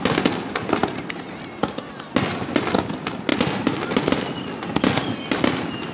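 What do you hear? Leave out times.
Aerial fireworks shells bursting in quick succession, a steady stream of sharp bangs and crackles.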